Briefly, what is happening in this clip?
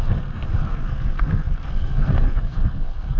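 Wind buffeting the microphone over a steady low rumble as a mountain bike rolls across snowy, rocky ground, with scattered clicks and rattles from the tyres and bike going over stones.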